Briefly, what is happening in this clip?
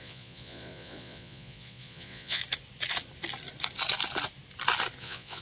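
Thin iridescent fantasy film (plastic nail film) crinkling faintly in short, irregular rustles as it is scrunched up by hand.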